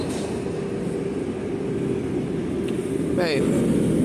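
Steady low hum of a supermarket's open refrigerated display case and store ventilation, with a faint held tone. A short vocal sound comes near the end.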